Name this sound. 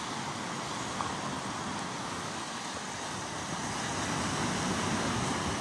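surf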